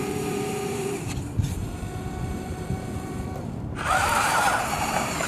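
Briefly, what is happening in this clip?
Small electric motors and gearboxes of a radio-controlled toy wheel loader whining as it drives and works its bucket arm.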